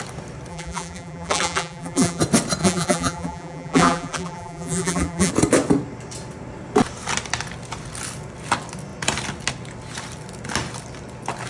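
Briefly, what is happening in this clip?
A spoon stirring meatballs and cocktail sausages through a sticky sauce in a disposable aluminium foil pan.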